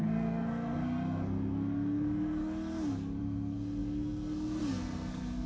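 Straight-piped C7 Corvette Grand Sport's 6.2-litre V8 accelerating hard. Its pitch climbs steadily, then drops sharply at an upshift about three seconds in and again at a second upshift about four and a half seconds in.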